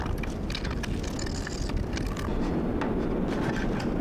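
Gloved hands handling a Macintosh TV logic board on a metal worktop: scattered small clicks, taps and light scrapes over a steady low room hum.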